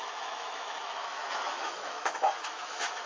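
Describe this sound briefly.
Steady hiss of a handheld gas-cartridge blowtorch flame.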